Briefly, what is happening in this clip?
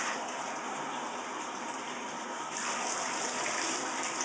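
Water running and splashing steadily in a bathtub as a wet West Highland White Terrier is rinsed of shampoo suds.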